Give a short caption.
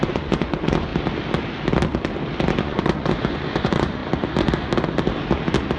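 Fireworks display.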